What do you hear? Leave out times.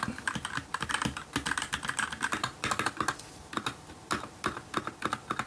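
Keychron K6 68-key mechanical keyboard with Gateron red linear switches being typed on.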